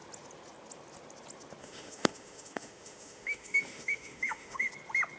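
A dog whining, a run of about eight short high whimpers, each dropping in pitch, over the last two seconds, with faint high chirping throughout and a sharp click about two seconds in.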